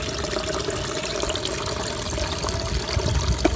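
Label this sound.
water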